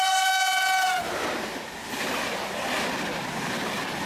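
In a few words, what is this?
train horn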